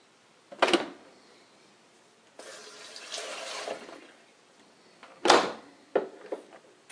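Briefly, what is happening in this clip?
A Bosch dishwasher door is unlatched and opened with a loud clack.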